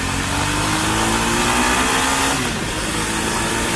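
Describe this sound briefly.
Jawa 42 2.1 motorcycle's single-cylinder engine pulling hard under acceleration, heard from the rider's seat.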